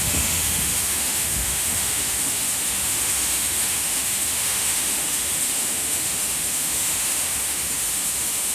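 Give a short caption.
Heavy rain falling steadily in a downpour.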